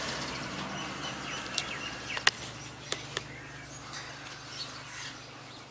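Outdoor ambience of birds chirping faintly, with a few sharp clicks around the middle and a low steady hum underneath.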